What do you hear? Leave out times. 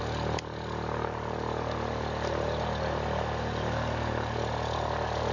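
A steady low mechanical drone runs throughout.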